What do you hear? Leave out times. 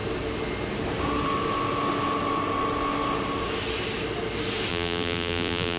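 Steady mechanical hum over a constant background noise.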